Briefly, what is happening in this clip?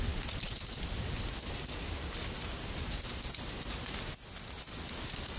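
Nylon tent fabric rustling and plastic pole clips clicking as the inner tent of an MSR Storm King is unclipped from its poles, in a run of small irregular clicks and rustles.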